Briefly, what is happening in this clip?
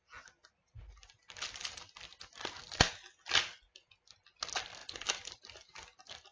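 A trading card pack wrapper torn open and crinkled, and the cards inside handled. It comes in two rustling stretches with small clicks.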